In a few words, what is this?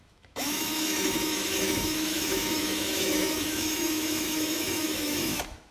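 cordless drill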